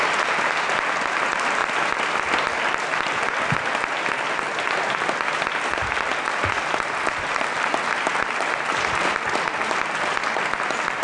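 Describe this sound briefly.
Audience applauding, a long, steady round of clapping.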